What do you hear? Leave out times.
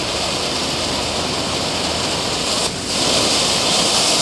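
Standard Fireworks 'Escalation' fountain firework burning, its spray of sparks making a steady rushing hiss.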